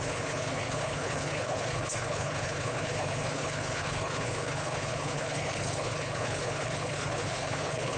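Steady, even mechanical hum and airflow noise of a fan-like ventilation source, with a few faint ticks.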